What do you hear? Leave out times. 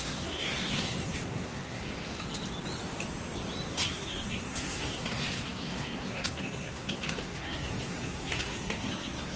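Small birds chirping now and then, with scattered short clicks and drips of water over a steady background hiss.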